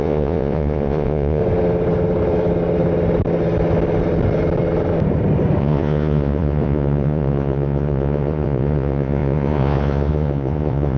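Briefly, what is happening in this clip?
Kawasaki Ninja 150 RR two-stroke single-cylinder engine running at a steady pitch while riding.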